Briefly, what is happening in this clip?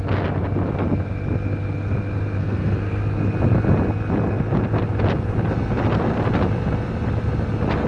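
Yamaha motorcycle engine pulling under acceleration.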